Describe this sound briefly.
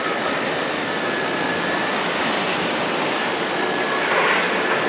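A 1960 Demag harbour crane working on its gantry: steady machinery noise with a faint, wavering high whine.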